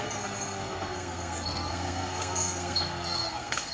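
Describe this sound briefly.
Caterpillar D6R XL bulldozer's diesel engine working under load as it pushes soil and brush, its pitch rising and falling.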